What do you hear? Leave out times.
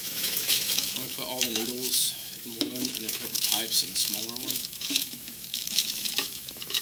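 Plastic bags crinkling and syringes and small objects clicking as they are handled on a desk, with short stretches of low mumbled voices in between.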